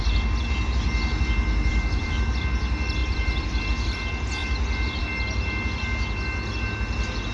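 EXO commuter train of Bombardier multilevel coaches rumbling as it rolls into the station. A steady high ringing tone sounds over the rumble and stops near the end.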